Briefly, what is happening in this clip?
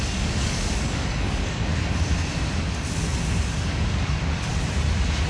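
Empty covered grain hopper cars of a freight train rolling past with a steady low rumble of wheels on rail.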